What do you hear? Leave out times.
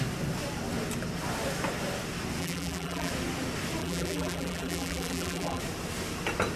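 Knife filleting a mahi mahi on a wooden cutting board: a few short sharp knocks and scrapes of the blade against the board, over a steady background hum.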